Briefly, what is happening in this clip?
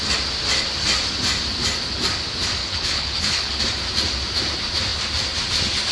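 Covered hopper cars of a freight train rolling past, wheels clicking over rail joints in a steady clickety-clack over a constant high hiss.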